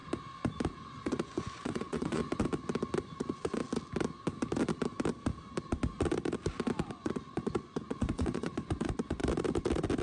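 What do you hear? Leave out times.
Fireworks barrage: dense, overlapping bangs and crackling from many aerial shells and cakes firing at once.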